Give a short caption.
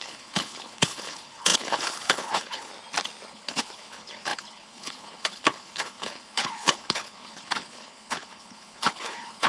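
Hand hoes chopping into the soil to cut out weeds.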